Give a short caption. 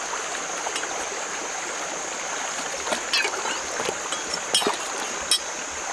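Shallow rocky stream running over a small cascade, a steady rush of water.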